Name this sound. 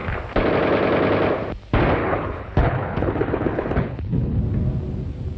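machine gun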